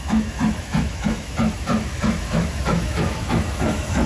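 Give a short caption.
Class 4F steam locomotive pulling into the station, a steady rhythmic beat with steam hiss, growing louder as it draws near and passes close.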